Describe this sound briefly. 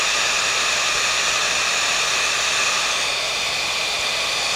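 Hot-air heat gun of a ToAuto DS882 rework station blowing steadily on heat-shrink tubing, shrinking it around a soldered wire joint.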